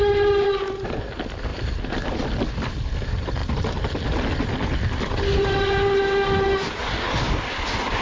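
Mountain bike descending a rough dirt and snow track at speed: a continuous rush of wind and tyre and frame rattle. Twice, at the start and about five and a half seconds in, a steady horn-like tone sounds for about a second and a half at the same pitch.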